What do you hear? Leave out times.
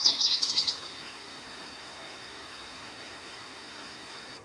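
Spring warbler songs, one after another.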